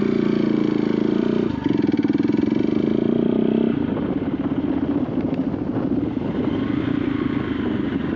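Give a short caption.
A vehicle engine running steadily.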